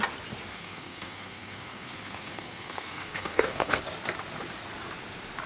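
Steady, high-pitched insect chorus. A few brief rustles or taps about three and a half seconds in.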